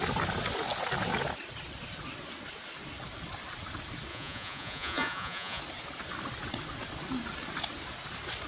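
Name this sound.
water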